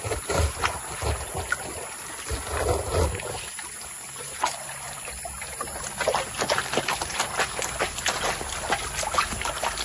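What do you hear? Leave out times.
Water sloshing and splashing as a gold pan of sand and gravel is swirled and dipped in a shallow stream, with irregular small clicks of gravel against the pan.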